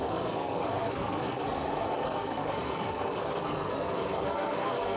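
Military search-and-rescue helicopter, an AgustaWestland HH-139A, hovering low: steady rotor and turbine noise.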